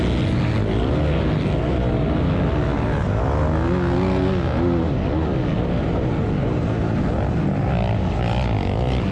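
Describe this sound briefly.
Motocross bike engine heard up close from the bike itself, revving hard and falling back again and again as the rider accelerates, shifts and brakes through the course.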